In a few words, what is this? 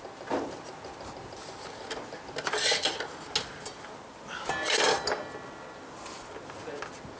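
mitre saw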